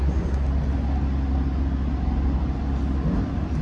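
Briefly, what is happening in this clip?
London Underground S8 Stock Metropolitan line train running at speed, heard from inside the carriage.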